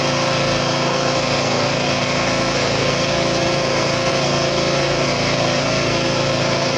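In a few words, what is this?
car engine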